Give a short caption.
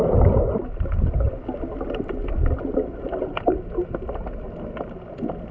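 Muffled underwater noise of water moving and gurgling around a camera held below the surface.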